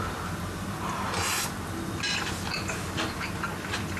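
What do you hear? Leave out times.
A person eating rice with a metal spoon: soft mouth and breath noises as a spoonful is taken.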